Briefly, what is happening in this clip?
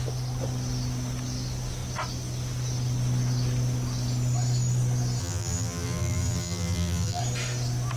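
Small birds chirping and singing.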